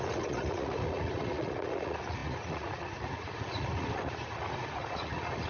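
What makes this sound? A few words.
train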